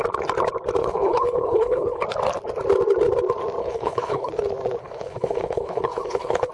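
Muffled underwater noise picked up by a submerged camera: a steady hum with crackling and small clicks throughout.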